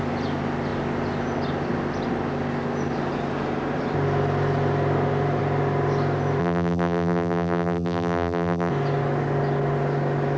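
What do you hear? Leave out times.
Diesel locomotive engine idling steadily with a low, even hum, heard close to its open engine compartment.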